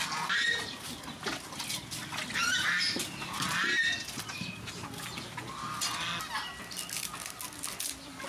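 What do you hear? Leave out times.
Chickens clucking and calling in the background.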